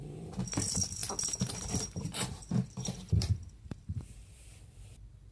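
A cat's low growl, then a brief scuffle between two munchkin cats: paws scrabbling, with thumps on a fabric-covered cat stool and the floor. A heavy thump comes about three seconds in as one cat lands on the floor.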